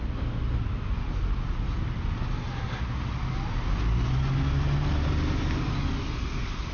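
Outdoor street ambience with a motor vehicle's engine going by, its low hum loudest about halfway through.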